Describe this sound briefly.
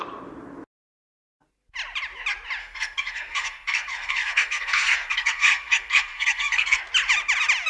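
Common raven calling in two short bursts of croaks over a steady background hiss.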